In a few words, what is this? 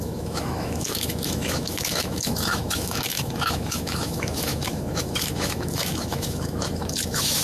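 chewing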